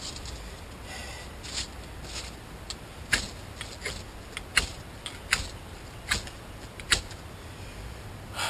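A string of sharp clicks, about eight of them spaced a little under a second apart, from hands working a small fire lay of paper and kindling while trying to light it. A short rustle comes near the end.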